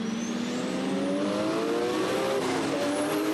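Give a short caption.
Turbocharged 2.1-litre flat-six race engine of a 1974 Porsche 911 Carrera RSR Turbo, heard in several spliced trackside clips, with sudden jumps in sound at each cut. Its pitch rises and falls through the gears and holds a steady drone in the longer stretches. It is preceded briefly by another race car's engine.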